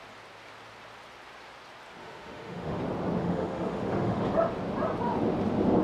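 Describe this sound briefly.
Steady rain falling.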